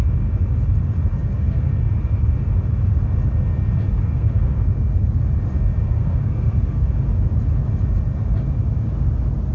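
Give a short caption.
Steady low rumble of a distant aircraft in flight.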